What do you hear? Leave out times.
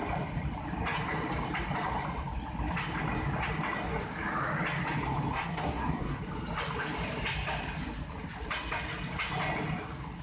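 Diesel-hauled passenger train passing close by.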